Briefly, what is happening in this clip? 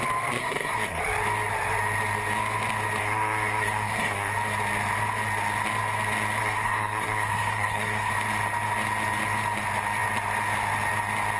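Supercharged racing hydroplane engine running flat out at a steady high pitch, heard from the boat's deck over wind and water noise.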